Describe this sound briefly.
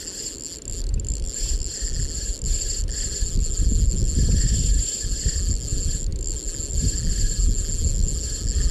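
Wind buffeting the microphone in gusts, with the whir of a spinning reel being cranked to retrieve a lure.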